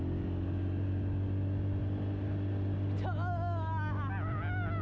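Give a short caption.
Small off-road motor vehicle engine running steadily while riding, its pitch shifting a little now and then.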